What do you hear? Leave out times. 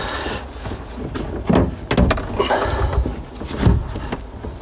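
A pry bar working a skid steer's recirculation air filter out from behind the seat: irregular clicks and knocks as the metal retaining clips pop loose, with scraping of metal on the plastic filter housing between them.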